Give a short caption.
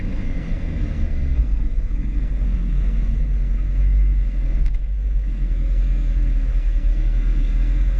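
Sportbike engine running at low revs as the bike rolls slowly, its note sinking gradually.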